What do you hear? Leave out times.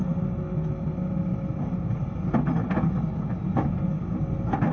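Crawler excavator's diesel engine running steadily, with repeated clanks and scrapes as the bucket works against rock and soil.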